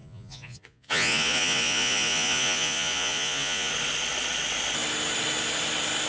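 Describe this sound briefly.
A few light clicks and knocks.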